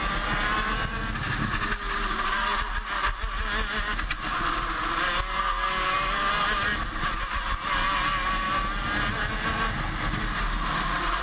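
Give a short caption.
125cc two-stroke KZ shifter kart engine at racing speed, its note repeatedly climbing and dropping as the revs rise on the straights and fall into the corners.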